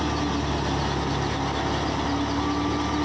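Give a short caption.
Miniature model thresher running steadily, driven through a shaft and belts by a model tractor's motor, with a steady hum and whine while wheat is threshed.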